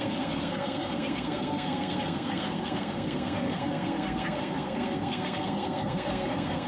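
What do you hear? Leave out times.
Steady rain falling on a wooden deck: an even, dense patter of drops hitting the wet boards, without let-up.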